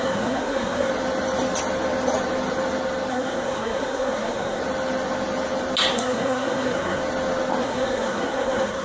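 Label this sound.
hum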